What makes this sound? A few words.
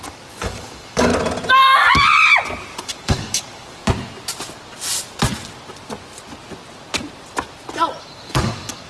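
basketball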